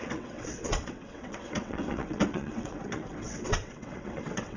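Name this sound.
hit-and-miss engine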